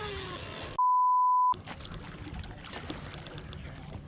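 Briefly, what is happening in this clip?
Water splashing and sloshing beside a small boat as a big hooked redfish thrashes at the surface, over wind noise.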